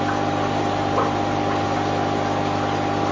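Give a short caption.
Aquarium equipment running with a steady electrical hum and a constant high whine.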